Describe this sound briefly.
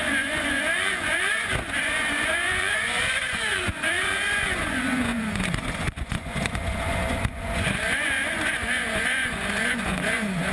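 Onboard sound of a kart cross buggy's 600cc Yamaha R6 inline-four motorcycle engine at racing speed. Its pitch keeps climbing and dropping as it revs up through the gears and backs off for corners, over a constant low rumble.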